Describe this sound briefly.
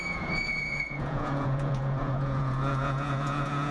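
Peugeot 106 rally car's engine heard from inside the cabin, revving hard and climbing in pitch through the gears, with the pitch dropping at each change.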